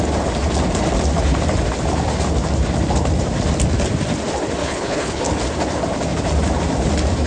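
A fishing boat's engine running with a steady low rumble under a continuous hiss of sea water rushing and splashing along the hull, with scattered light knocks.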